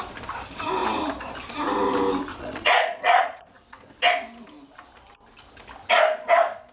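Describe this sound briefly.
English bulldogs barking.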